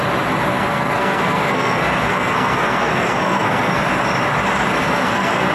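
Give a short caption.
Fairchild Republic A-10 Thunderbolt II jets running on the ground, their TF34 turbofan engines giving a steady high whine over a loud rushing noise.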